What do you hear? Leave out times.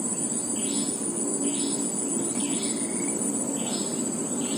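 Insects such as crickets keep up a steady, high-pitched buzz.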